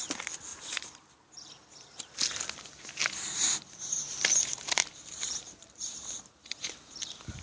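A boxer dog sniffing and snuffling right up against the microphone, in short irregular hissing breaths, mixed with rustling and handling knocks.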